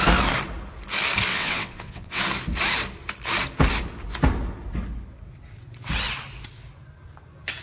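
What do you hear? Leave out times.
Corded electric drill boring into a wooden door.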